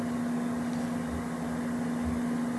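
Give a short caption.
A steady low electrical hum.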